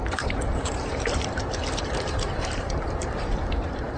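Seawater lapping and sloshing against breakwater rocks, with wind buffeting the microphone in a steady low rumble. A brief sharp sound cuts through about half a second in.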